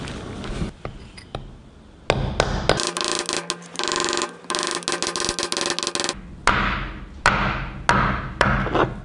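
Steel hammer striking a punch set against the seized, corroded switching mechanism of a magnetic chuck: from about two-thirds of the way in, sharp blows come roughly every two-thirds of a second, each with a short metallic ring. Before that there is a quick run of light metallic taps.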